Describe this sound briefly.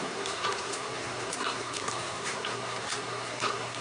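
Irregular small clicks and taps of tiny clear plastic kit parts and metal pins being handled and fitted together on a tabletop, with a few brief rustles, over a faint steady hum.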